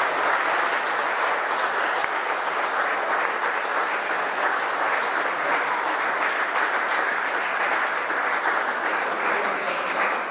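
Audience applauding steadily, tailing off near the end.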